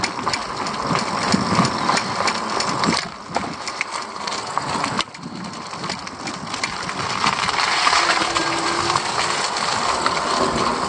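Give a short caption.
A small open vehicle rolling along a rough path, its frame and front rack rattling with irregular knocks over the tyre noise.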